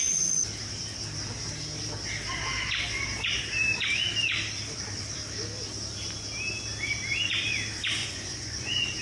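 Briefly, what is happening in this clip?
Forest ambience.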